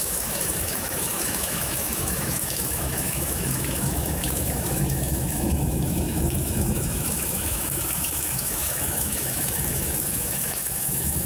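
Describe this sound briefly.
Heavy rain pouring down steadily in a storm, with water gushing and running off over a flooded street.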